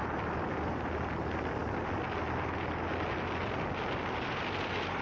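Motorcycle on the move: wind rushing over the bike-mounted camera's microphone, over the steady low note of the engine.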